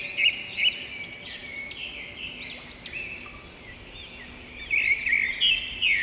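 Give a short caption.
Small birds chirping and twittering.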